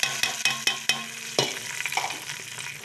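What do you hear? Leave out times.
Hot tadka of fried onion, garlic and dried red chillies sizzling as it hits a pot of cooked dal, the hiss fading away while a steel ladle stirs it in, clicking against the pot.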